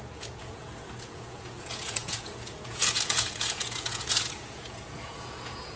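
Chef's knife cutting limes on a plastic plate: scattered light clicks and taps of the blade on the plate, with a run of quick sharp clicks about three seconds in, over a low steady hum.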